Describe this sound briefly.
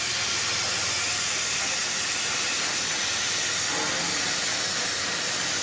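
Oxy-fuel cutting torch hissing steadily as its flame and oxygen jet cut through rusted steel plate.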